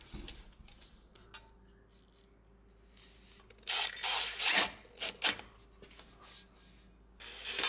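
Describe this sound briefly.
Slotted steel unistrut channel being handled: scattered clanks and knocks of the metal, with several stretches of scraping and rubbing, some carrying a thin high ring.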